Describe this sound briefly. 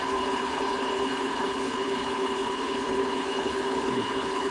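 Diamond-wheel grinder motor running steadily.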